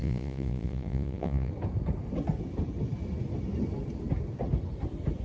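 Merseyrail Class 507 electric multiple unit running past close by, its carriages rumbling steadily and its wheels clicking over the rail joints.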